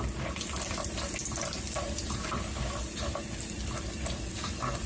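Raw peanuts, cumin seeds and a cinnamon stick frying in hot ghee in a nonstick pan: a steady sizzle with frequent small, irregular pops and crackles, stirred with a silicone spatula.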